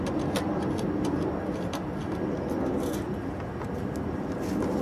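A steady, low mechanical rumble with a faint hum, like an engine running, and a few light clicks over it.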